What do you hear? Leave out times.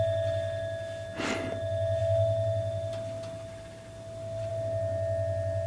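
Metal tuning forks ringing: a low tone that slowly swells and fades and a steady higher tone sound throughout, with a few soft clicks and mouth sounds.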